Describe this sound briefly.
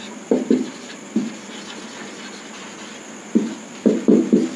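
Marker pen writing on a whiteboard: short strokes that come in bunches.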